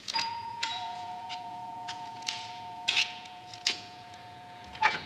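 Two-tone door chime rung once: a higher note, then a lower one about half a second later, both ringing on together for about four seconds before stopping. Scattered sharp clicks and knocks run through it, with two louder knocks near the end.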